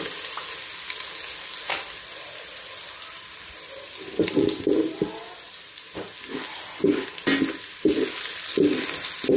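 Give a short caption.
Onions, garlic, cumin seeds and bay leaves sizzling in ghee in a steel pot, while a stainless steel slotted spatula scrapes and clinks against the pot bottom in irregular strokes as it stirs them.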